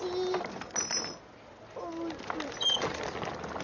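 Two sharp clinks about a second in, with a brief high ringing, as of a glass bottle being knocked; short voice sounds come before and after.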